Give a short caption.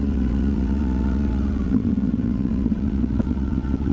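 ATV engine running steadily under load, with a few sharp rises in revs that quickly fall back.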